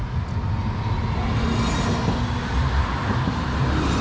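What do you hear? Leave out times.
Riding noise from a bicycle-mounted GoPro on a wet street: a steady low rumble of wind on the microphone and tyre hiss, with traffic around.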